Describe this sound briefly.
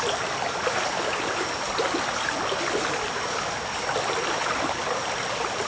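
Shallow forest stream flowing steadily over its bed.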